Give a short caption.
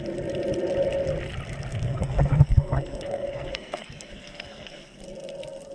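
Muffled water sounds around a GoPro camera while snorkeling.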